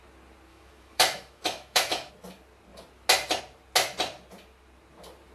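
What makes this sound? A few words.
relay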